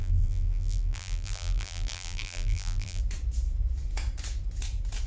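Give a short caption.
A tarot deck shuffled by hand, overhand.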